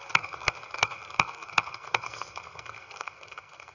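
One person clapping right in front of a microphone, loud sharp claps about three a second that stop about two seconds in. Applause from a large audience fills the background and dies away toward the end.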